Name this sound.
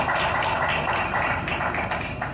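applause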